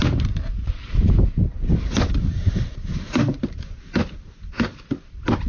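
Axe chopping into a knotty log that resists splitting: about seven sharp blows, the later ones coming roughly every two-thirds of a second.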